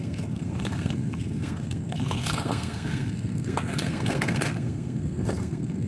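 Hooked milkfish splashing at the surface as it is reeled in, in irregular bursts that are loudest about four and a half seconds in, over a steady low rumble.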